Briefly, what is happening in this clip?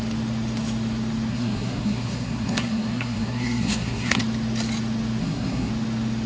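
Steady low electrical hum with a faint background rush.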